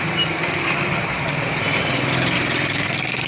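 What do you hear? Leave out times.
Old sandpaper rubbed lightly around the steel shaft of a YDK sewing machine motor's armature.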